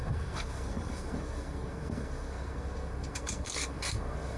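Low, steady rumble of an RV rolling slowly onto a ferry's car deck, heard from inside the cab. A brief cluster of sharp clicks and scrapes comes about three and a half seconds in.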